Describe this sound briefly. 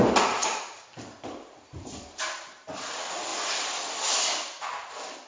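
Sheet vinyl flooring being unrolled and moved about on a bare subfloor: rubbing and scraping of the vinyl, with several loud thumps at irregular intervals as the roll is handled and set down.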